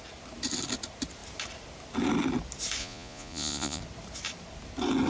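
Fineliner pen drawing on paper: about five faint, short strokes, roughly a second and a half apart.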